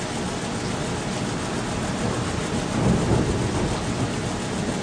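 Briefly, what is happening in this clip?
Thunder after a lightning strike.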